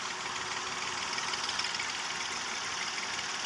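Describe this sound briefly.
Diesel farm tractor engine running hard and steady under heavy load as it strains to pull an overloaded sugarcane trolley stuck in soft sand.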